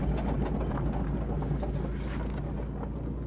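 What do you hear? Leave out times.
An old Toyota car's engine and running gear while driving, heard from inside the cabin: a steady low rumble with dense fine rattling over it.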